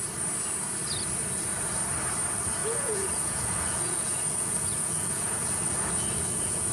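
Steady high-pitched chorus of insects, cricket-like, over a faint low rumble of open-country ambience.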